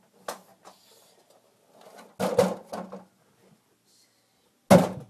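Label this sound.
knocking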